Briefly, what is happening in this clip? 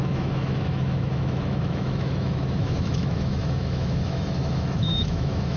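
Steady road and engine noise heard inside a car's cabin while cruising on a motorway: a low drone with tyre hiss.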